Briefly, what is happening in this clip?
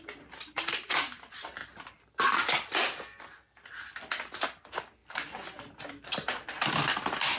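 Plastic toy M16-style rifle being handled and reloaded: irregular clusters of clicks and rattles from its magazine and action, with short pauses between them.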